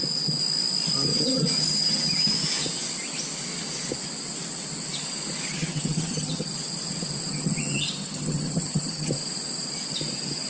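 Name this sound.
insects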